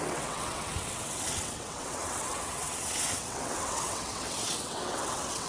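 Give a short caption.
Garden hose spraying water onto a car tire: a faint, steady hiss of spray that starts abruptly.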